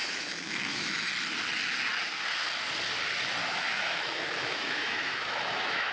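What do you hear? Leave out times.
Dassault Rafale fighter's twin Snecma M88 jet engines in full afterburner during take-off: a loud, steady jet roar as it rolls down the runway, lifts off and climbs away.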